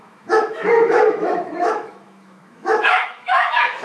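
Young German Shepherd puppy barking: a quick run of barks, a pause of about a second, then more barks in fast succession.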